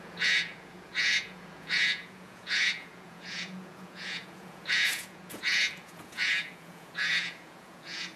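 A phone alarm sounding: a short, bright call repeating evenly about once every three-quarters of a second.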